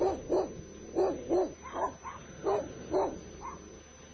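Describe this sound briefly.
Two dogs barking over a telephone line, in quick runs of short barks with brief pauses between them.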